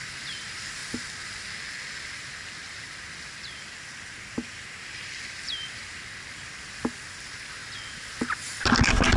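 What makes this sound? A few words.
fish release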